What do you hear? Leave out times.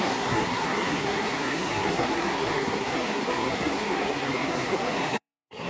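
Ocean surf breaking over rocks and washing up a sandy beach: a steady rush of water.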